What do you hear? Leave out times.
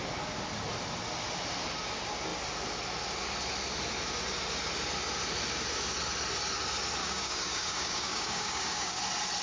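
Great Western 56XX tank engine No. 5619 running into the station with its coaches, a steady rumble of locomotive and wheels on rail.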